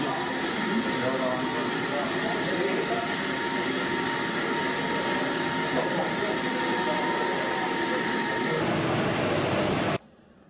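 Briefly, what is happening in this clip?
Indistinct chatter of many voices in a large, echoing hall, with no one voice standing out. A faint steady high tone runs underneath.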